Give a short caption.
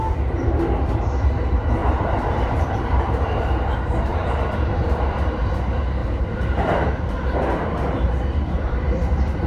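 Inside a moving Keihin-Tohoku Line electric commuter train (JR E233 series): steady low rumble of wheels on rail with scattered clicks over the rail joints.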